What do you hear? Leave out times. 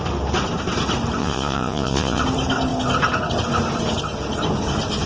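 Cabin sound of a NABI 45C-LFW articulated city bus under way: its Cummins Westport ISL G natural-gas engine and Allison transmission run with an engine note that shifts in pitch, over steady road noise and the rattling of interior fittings.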